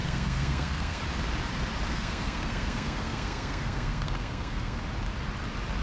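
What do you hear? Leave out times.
Steady hiss of rain falling on a city street.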